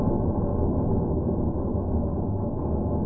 Good Vibrations, Bentonville, Arkansas, USA - Coler Bridge
Geophone recording from a bridge that suspends above the Good Vibrations Trail in Coler Mountain Bike Reserve.